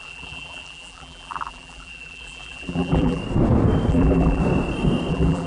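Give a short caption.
Thunderstorm at night.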